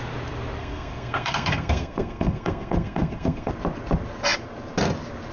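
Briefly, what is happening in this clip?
Kitchen work sounds.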